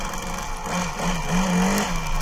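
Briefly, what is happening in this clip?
1999 Kawasaki KDX220R's single-cylinder two-stroke engine running, heard muffled through a camera case.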